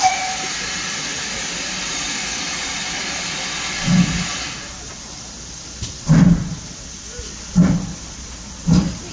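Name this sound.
steam locomotive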